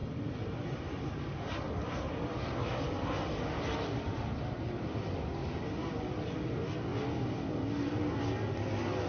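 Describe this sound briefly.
A pack of dirt-track race cars running hard around the oval, several engines at once, their pitch wavering up and down as they power through the turns and down the straights.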